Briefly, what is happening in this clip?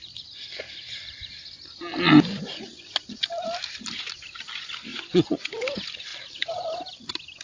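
A man eating with his fingers close to the microphone: wet chewing and lip-smacking.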